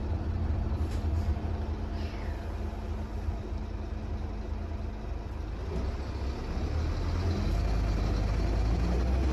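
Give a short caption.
Scania K320UB city bus heard from inside the cabin while under way.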